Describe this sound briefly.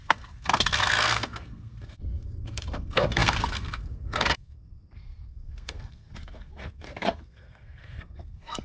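Old weathered wooden boards being wrenched and pried off a manger frame with a pry bar: irregular knocks and sharp cracks of wood.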